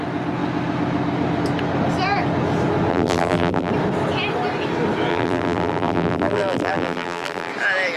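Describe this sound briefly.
Tank engine running steadily as the tank drives, with scattered clanks.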